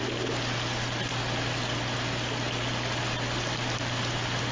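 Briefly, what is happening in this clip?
Underwater microphone sound: a steady hiss with faint scattered clicks and crackle over a steady low hum.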